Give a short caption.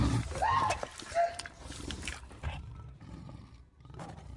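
A loud roar.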